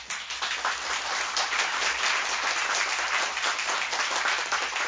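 Theatre audience applauding: a few scattered claps swell within the first second into steady, dense applause.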